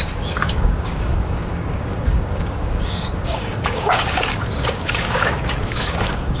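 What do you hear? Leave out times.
Young Weimaraner whining in short high-pitched whimpers and the odd yip, in distress over its toy floating out of reach in the pool, over a steady low rumble.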